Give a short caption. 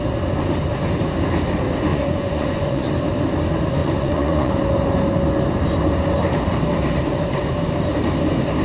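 Trensurb electric commuter train running steadily, heard from inside the carriage: a continuous rumble of wheels on the rails.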